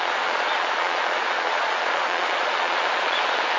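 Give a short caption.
Steady outdoor background hiss.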